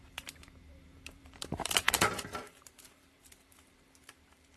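Plastic food packaging crinkling and clicking as it is handled, with the loudest burst of crinkling about two seconds in.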